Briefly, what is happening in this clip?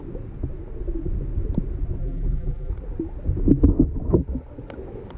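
Muffled underwater sound picked up by a GoPro held underwater.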